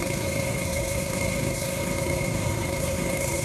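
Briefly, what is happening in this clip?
Airbrush blowing a steady hiss of compressed air across wet acrylic paint, over the constant hum and whine of the air compressor feeding it.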